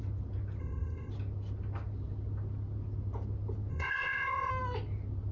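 Norwegian Forest Cat giving one loud, drawn-out meow, about a second long, about three and a half seconds in, pitch falling slightly: a lonely call for its owner, who has gone out of the room.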